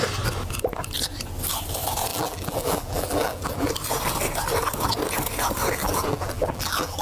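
Close-up crisp crunching of flavoured freezer frost being bitten and chewed, then scraped and grabbed by hand from the frost-packed freezer walls and board; dense crackling with many small sharp clicks throughout.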